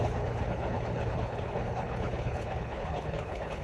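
Steam-hauled passenger train moving away along the line: a steady noise of wheels on track, with a low hum that stops about three seconds in.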